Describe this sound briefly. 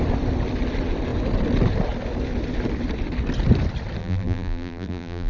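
Wind buffeting an action camera's microphone and tyre rumble from a mountain bike riding a dirt trail, steady and low.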